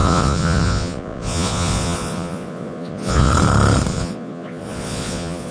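A person snoring: two long snores about three seconds apart, with a softer breath between them.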